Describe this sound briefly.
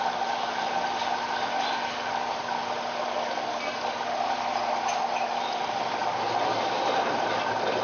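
LG WD12596 front-loading washing machine running a rinse.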